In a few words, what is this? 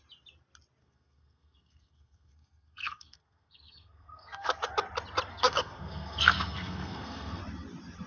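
chicken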